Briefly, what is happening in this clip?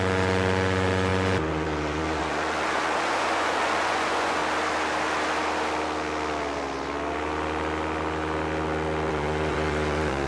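Small aircraft's engine and propeller running steadily at cruise power, heard on board with wind rush.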